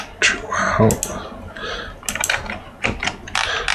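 Irregular, scattered clicks and taps from a computer keyboard and mouse as the Task Manager process list is worked through.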